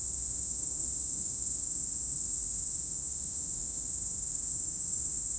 route du col du Chat, Bourdeau, France - Au crépuscule
Au bord de la route du col du Chat au dessus du lac du Bourget les insectes du talus, sauterelles vertes, passage d'une moto en descente et de voitures, la nuit arrive . enregistreur DAT Teac Tascam DAP1, extrait d'un CDR gravé en 2006 .
France métropolitaine, France, 9 September 2006, 20:00